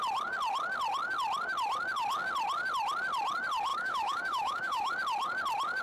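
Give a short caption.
Fire engine siren in a fast yelp.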